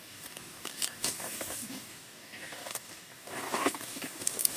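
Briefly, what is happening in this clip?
Hands handling a parcel wrapped in plastic film and tape.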